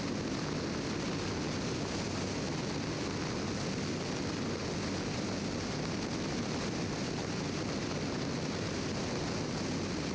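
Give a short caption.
Single-engine propeller light aircraft in cruise flight, heard from a camera on its wing: a loud, steady rush of airflow mixed with the even drone of the engine and propeller, unchanging throughout.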